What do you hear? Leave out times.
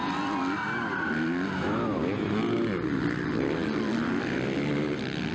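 Motocross bike engines revving hard, their pitch climbing and dropping again and again as the riders accelerate and shift, with several bikes overlapping.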